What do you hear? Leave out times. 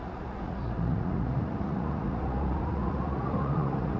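Isuzu Erga Mio (PKG-LR234N2) city bus's diesel engine under way.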